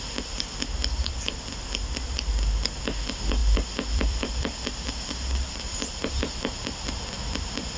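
P-SB7 spirit box sweeping the AM radio band through a small speaker: a stream of short clicks about four a second over faint static.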